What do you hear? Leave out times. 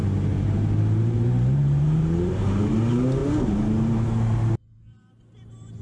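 McLaren twin-turbo V8 heard from inside the cabin, accelerating with its pitch climbing through a couple of gears.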